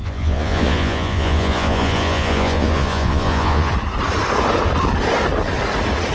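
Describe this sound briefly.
Wind buffeting the microphone, a steady low rumble with a rushing hiss, along with large pumpkin leaves rustling as the vines are pushed aside.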